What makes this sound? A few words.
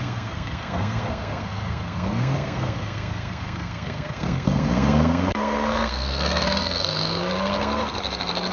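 car engine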